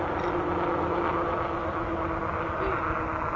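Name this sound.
engine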